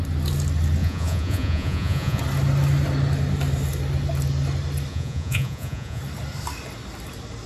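Wet, squishy chewing with small scattered clicks, over a steady low hum that fades out about six seconds in.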